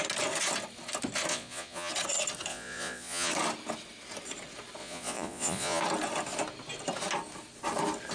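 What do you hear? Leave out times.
Test leads and probes being pulled by hand out of the storage compartment of a Hewlett Packard 410A voltmeter, the cables dragging and knocking against the metal cabinet: irregular scraping, rattling and clicks.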